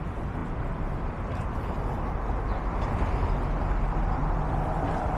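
City street traffic: a steady wash of vehicle noise with a low engine hum, swelling louder in the second half as a vehicle passes.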